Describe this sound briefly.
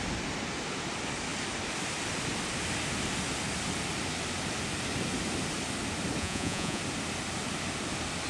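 Ocean surf breaking and washing onto a rocky cobble beach, a steady roar of waves, with wind buffeting the microphone.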